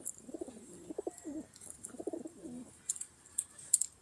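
Pigeons cooing in several low, wavering phrases through the first three seconds, followed by a few sharp clicks near the end.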